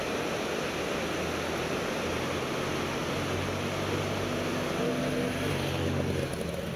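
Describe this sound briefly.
Fast mountain river rapids rushing steadily over rocks, a continuous loud hiss of white water.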